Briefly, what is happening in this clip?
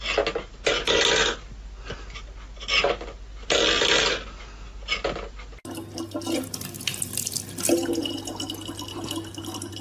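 Stainless steel pet bowl pawed and pushed across a wooden floor by a cat, scraping and clattering in short irregular bursts.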